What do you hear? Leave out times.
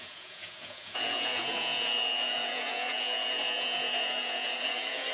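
Electric stand mixer running, its twin beaters whisking batter in a bowl.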